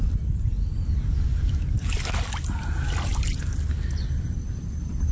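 Water sloshing and trickling as piranhas are rinsed by hand, with splashes about one and a half and two and a half seconds in and again near the end, over a steady low rumble.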